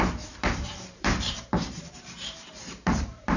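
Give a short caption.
Handwriting or drawing by hand.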